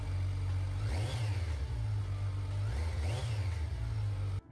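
Kawasaki Versys 1000's inline-four engine idling through its stock side silencer, blipped on the throttle twice, about a second in and again near three seconds, each rev rising and dropping back quickly. The engine sound cuts off suddenly just before the end.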